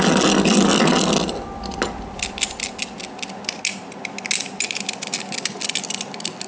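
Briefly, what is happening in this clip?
Small metal puzzle padlock being worked with its key: rapid metallic clicks and scrapes of the key and lock parts.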